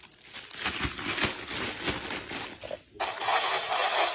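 A clear plastic bag crinkling and rustling as a baby handles it: irregular crackles at first, then a denser, steadier rustle from about three seconds in.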